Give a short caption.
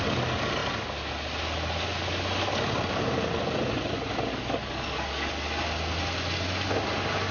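Fendt 939 tractor running a wood chipper under load as logs are fed in: a steady engine note under the continuous noise of wood being chipped and the chips blown out.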